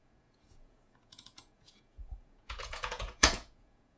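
Typing on a computer keyboard: a few scattered key clicks, then a quick run of keystrokes ending in one louder keystroke about three and a half seconds in, as a short word is typed and Enter is pressed.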